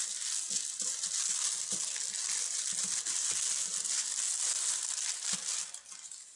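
Plastic wrapping crinkling and rustling as a necklace is unwrapped from it, fading out near the end.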